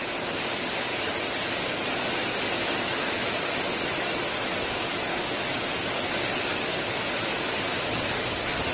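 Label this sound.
rain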